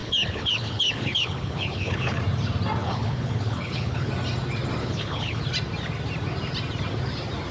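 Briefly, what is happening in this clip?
Ducklings peeping.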